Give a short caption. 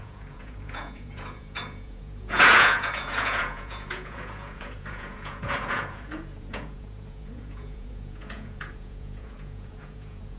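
Crockery on a tea tray being carried in and set down.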